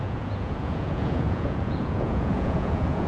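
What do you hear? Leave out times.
City street traffic noise.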